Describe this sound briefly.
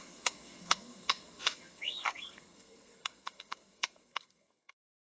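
Budgerigar close to the microphone: a dozen or so sharp clicks at an uneven pace.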